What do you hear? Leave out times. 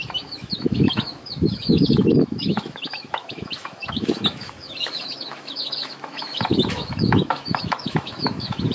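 Newly hatched chicks peeping constantly in quick, high cheeps.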